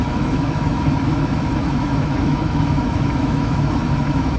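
A steady low mechanical hum, like a motor or appliance running, that cuts off suddenly near the end.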